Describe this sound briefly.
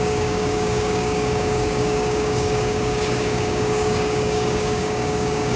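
Steady, unbroken drone of running machinery around an automatic weighing and bagging scale, with a constant two-note hum over a wide noise. It stays level with no starts or stops while sacks are filled.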